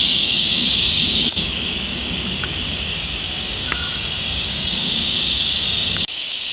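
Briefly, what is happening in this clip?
Steady, high-pitched drone of a bush insect chorus.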